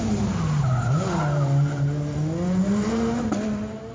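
Rally car engine running hard at high revs. Its pitch sags, jumps up briefly about a second in, as on a gear change, then climbs steadily.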